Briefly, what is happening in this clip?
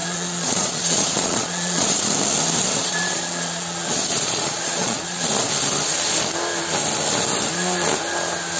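Gardena string trimmer running and cutting grass: a steady motor whine that wavers in pitch, over the hiss of the spinning line.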